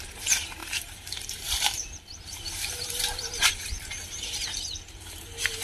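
Footsteps and scattered crackles and snaps of feet and body pushing through dry leaves and brush, about one every second, with a few faint bird chirps around the middle.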